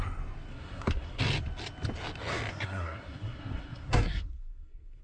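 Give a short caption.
Knocking and clattering.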